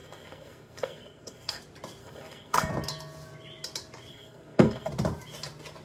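Wire whisk stirring flour and dry ingredients in a stainless steel bowl: scattered light clicks and scrapes, then a clank about two and a half seconds in that leaves the metal bowl ringing, and a couple of heavier knocks a little later.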